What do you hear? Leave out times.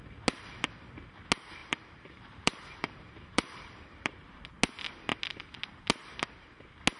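Mars Pyrotechnics 'The Godfather Part 2' firework barrage firing shot after shot.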